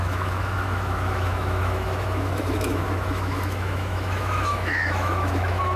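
Rural outdoor ambience with birds chirping briefly about four and a half seconds in, over a steady low hum.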